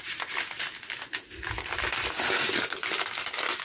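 Clear plastic bags of diamond painting drills crinkling continuously as they are handled and unfolded, a dense crackle with many small ticks, loudest a little after halfway.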